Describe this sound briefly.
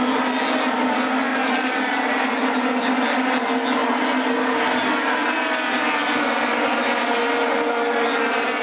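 A field of IndyCars (Honda 3.5-litre V8s) running around the oval together. Their many overlapping engine notes blend into a loud, steady drone, with some pitches slowly shifting as cars pass.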